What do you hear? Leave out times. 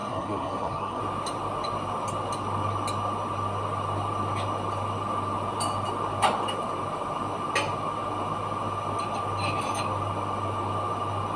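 Steady drone of running machinery, a low hum with a constant high whine over it. A few sharp metallic clicks of a wrench on metal stand out.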